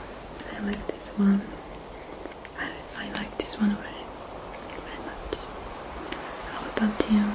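A woman's soft whispering voice with short hummed sounds in pairs, three times, and small mouth clicks between them.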